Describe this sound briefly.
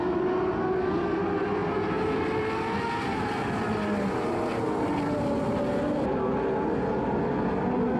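Several Modlite dirt-track race cars racing around the oval, their engines running together in overlapping whines whose pitch rises and falls as the drivers work the throttle through the turns.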